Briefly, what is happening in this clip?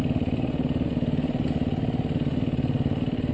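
Dirt bike engine running steadily while being ridden, its note holding at an even, low speed with little revving.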